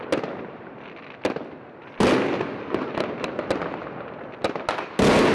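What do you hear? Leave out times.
Aerial fireworks going off one after another.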